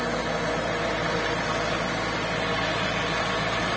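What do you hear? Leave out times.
Heavy engine running steadily at a constant speed, a continuous drone that does not change, as from machinery working on a barge.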